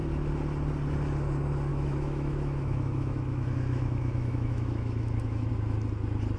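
Quad's engine running at a steady cruise, its note dropping to a lower pitch about two and a half seconds in, over road and wind noise.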